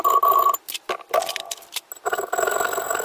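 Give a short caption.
One hammer blow on a steel plate clamped in a vise.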